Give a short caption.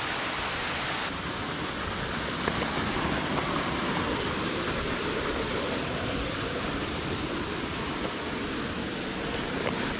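Steady rush of Setrock Creek's falling water, an even hiss with no break.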